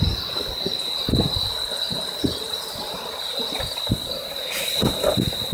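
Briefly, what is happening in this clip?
Insects in the roadside grass trilling steadily, a high continuous tone.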